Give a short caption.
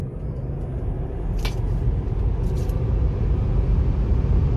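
Tesla Model 3 Long Range Dual Motor accelerating flat out from a standstill, heard from inside the cabin.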